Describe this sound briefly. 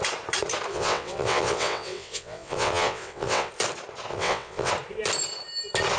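A string of about a dozen handgun shots fired at an uneven pace, some close together in quick pairs, each with a short echo.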